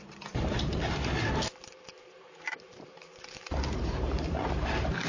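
Cardboard packaging being handled and opened: rustling and scraping as the inner box slides out of its sleeve, with a quiet pause of about two seconds midway and a few sharper scrapes near the end.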